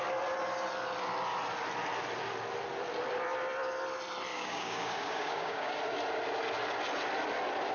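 A pack of dirt-track stock cars racing around the oval, several engines running loud together, their pitch rising and falling as the cars pass.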